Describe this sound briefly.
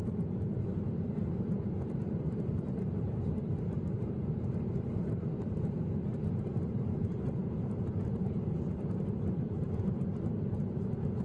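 Inside the cabin of a Boeing 737-800 climbing out after takeoff: its CFM56 engines at climb power and the rush of air over the fuselage. It is a steady low rumble that holds an even level throughout.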